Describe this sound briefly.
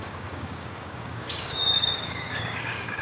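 Birds chirping and calling over a steady, high insect drone like crickets.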